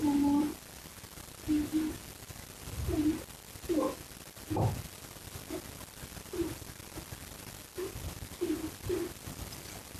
Soundscapes > Indoors
Little recording i made with my girl, good for cuckold games and themes. Simulating having sex up stairs, audio boosted. I missed a little in the heat of battle.